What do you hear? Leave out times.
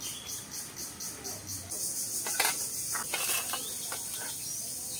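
Insects chirping in a steady, evenly pulsing high chorus, with scattered light clinks and scrapes of steel plates and bowls as people eat by hand.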